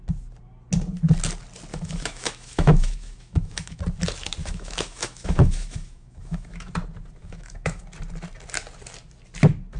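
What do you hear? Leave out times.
Panini Prizm basketball card boxes being opened by hand: plastic wrap and packaging crinkling and tearing, with irregular cardboard knocks as the foil packs are taken out and set down.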